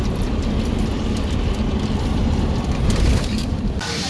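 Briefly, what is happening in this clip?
Engine and road noise heard from inside a moving car's cabin.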